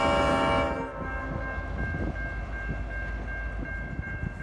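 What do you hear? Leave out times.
Leslie RS5T-RRO five-chime air horn on an EMD GP38 diesel locomotive sounding the grade-crossing signal.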